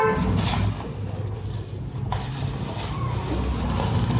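Thin clear plastic bag rustling and crinkling while cables are handled inside it, with one sharp tap a little over two seconds in.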